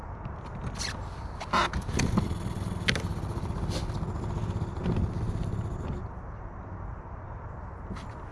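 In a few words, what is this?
outboard motor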